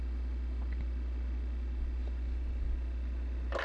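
Steady low electrical hum in the recording, with two faint clicks about one and two seconds in and a short burst of noise near the end.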